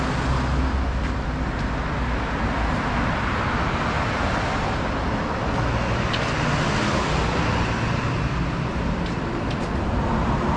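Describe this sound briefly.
Road traffic on a city street: cars and vans driving past in a steady rumble.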